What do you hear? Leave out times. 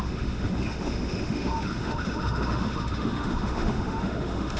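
Steady low rumble of wind buffeting the microphone.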